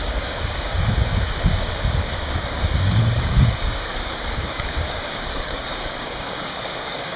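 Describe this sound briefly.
A desert canyon creek running over rocks: a steady, even rushing of water.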